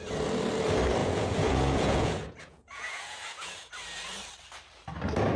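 Cordless drill boring a hole through the centre of a PVC end cap, running hard for about two and a half seconds, then quieter, on and off. A sharp knock comes near the end.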